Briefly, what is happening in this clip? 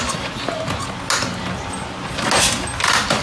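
Kick-starting a vintage Harley-Davidson JD V-twin: separate metallic clicks and clanks from the kick-start lever and its mechanism as it is kicked through. The engine does not fire.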